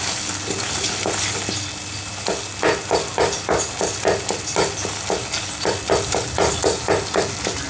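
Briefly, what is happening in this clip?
Beef brain frying in oil in a coated wok, with a steady sizzle and a wooden spoon scraping and knocking against the pan as it is stirred.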